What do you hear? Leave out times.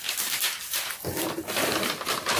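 Hands rubbing and smoothing parchment paper over a diamond painting canvas: a papery swishing rustle in long, swelling strokes.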